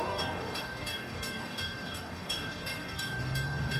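Railroad crossing bell ringing rapidly, about four strikes a second, while a diesel locomotive's horn trails off at the start. From about three seconds in, the low rumble of the approaching CSX C40-9W locomotive grows.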